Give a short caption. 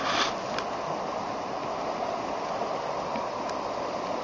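Stream water rushing steadily through a culvert.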